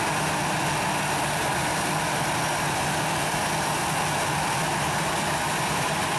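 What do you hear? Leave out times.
Airbus A319's twin jet engines running steadily at taxi power: a constant loud rush with a steady whine.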